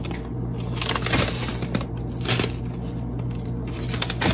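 Plastic grocery packaging crinkling now and then as it is handled (a rice pouch and a plastic shopping bag), over a low steady hum.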